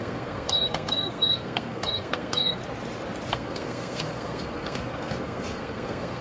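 Induction cooktop beeping five times, short high beeps about half a second apart, as its control button is pressed repeatedly to turn the heat down. A spoon taps faintly in the steel pan.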